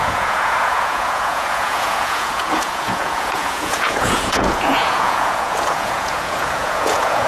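Tailgate of a Vauxhall Insignia hatchback being shut. A few light clicks come first, then one heavy thud about four and a half seconds in, over a steady background hiss.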